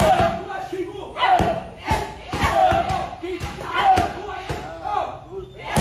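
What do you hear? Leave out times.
Muay Thai pad work: punches and kicks smacking leather Thai pads and a belly pad in a quick, uneven series of sharp hits, with short shouted calls riding along with the strikes.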